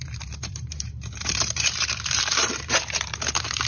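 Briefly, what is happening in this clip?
The foil wrapper of a Magic.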